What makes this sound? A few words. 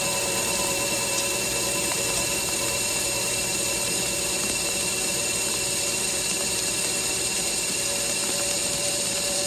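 lathe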